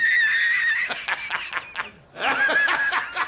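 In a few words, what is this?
laughter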